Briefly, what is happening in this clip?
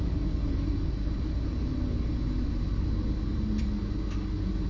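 Running noise of a BLS RABe 515 'MUTZ' electric multiple unit heard from the driver's cab.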